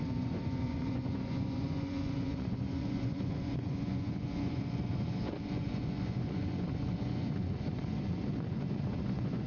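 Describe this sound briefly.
Suzuki sport motorcycle engine running steadily at highway speed under heavy wind noise on the microphone.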